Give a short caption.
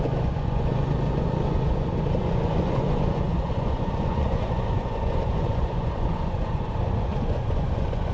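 Motorcycle engine running steadily under way, its pitch shifting slightly now and then, over a constant low rumble.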